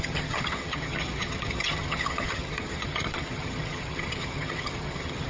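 Irregular light clicks and taps from fishing gear and pliers being handled among the clutter of a plastic kayak, for about three and a half seconds, then only faint hiss.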